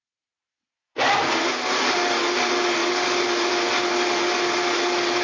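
Countertop blender running for about four and a half seconds on one last blend of thick carrot soup: it starts about a second in, holds a loud, steady motor whine, and cuts off suddenly near the end.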